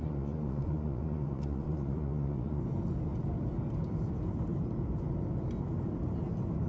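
Steady low rumble of a moving vehicle heard from inside its cabin.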